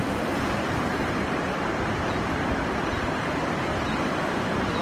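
Steady beach ambience: an even rush of wind and low surf.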